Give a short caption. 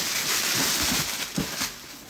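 Plastic bag and tissue-paper wrapping crinkling and rustling as boots are handled in a cardboard shoebox.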